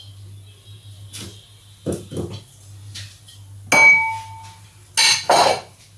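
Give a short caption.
Slotted spatula knocking and scraping against a frying pan while semolina is stirred and turned.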